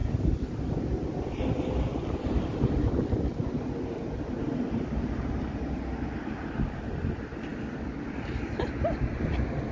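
Wind buffeting the microphone: a steady, unsteady-level rush of noise, strongest in the low end.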